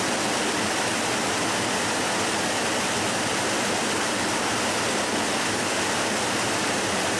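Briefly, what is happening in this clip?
Waterfall rushing steadily: an even, unbroken hiss and roar of falling water over rock, with no change in level.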